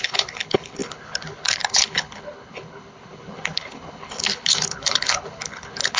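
Foil trading-card booster pack being crinkled and torn open by hand: short bursts of crackling crinkle, in several clusters, loudest near the end.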